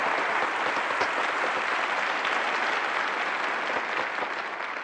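A large crowd clapping in steady applause, dying away at the end.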